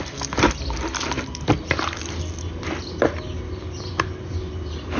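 Hand mixing spice-coated pangas fish steaks in a bowl: soft wet squishing with scattered sharp clicks, the loudest about three seconds in, and a short rush of noise near the end.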